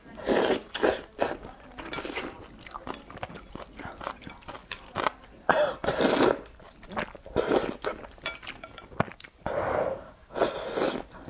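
Noodles slurped from a bowl of soup in several loud sucking bursts, with chewing and small wet mouth clicks between them.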